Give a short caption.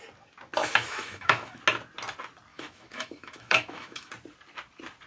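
Close-up eating sounds: chewing and smacking on kimchi fried rice and green-onion kimchi, with spoons and chopsticks clicking and scraping on ceramic bowls in irregular short knocks.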